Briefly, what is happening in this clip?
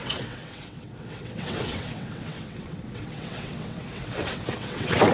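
Paper towel rustling and crinkling as it is unfolded and used to wipe hands, in several irregular bursts.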